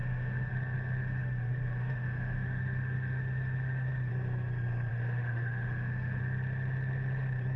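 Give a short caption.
Motorcycle engines running at road speed.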